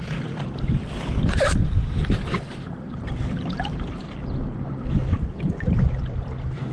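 Water sloshing and splashing against a sea kayak's hull as it is paddled, with wind rumbling on the microphone. A sharper splash comes about one and a half seconds in.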